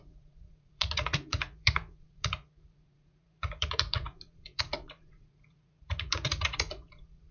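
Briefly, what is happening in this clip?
Computer keyboard being typed on in about five short runs of quick keystrokes with pauses between, over a faint steady low hum.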